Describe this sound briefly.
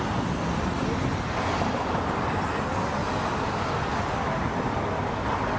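Steady road traffic noise: the even rumble and hiss of many cars in dense traffic, with no single vehicle standing out.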